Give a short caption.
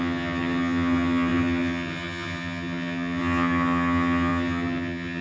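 ATV engine running while riding a trail.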